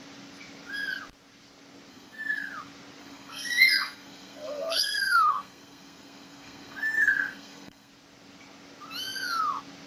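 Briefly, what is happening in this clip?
Newborn kittens mewing.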